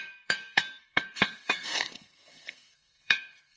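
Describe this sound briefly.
Steel bricklaying trowel knocking and scraping on clay bricks bedded in wet mortar.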